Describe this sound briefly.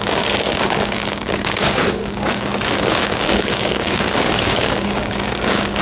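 Clear plastic packaging bag crinkling and rustling as hands work it open: a dense, irregular run of crackles.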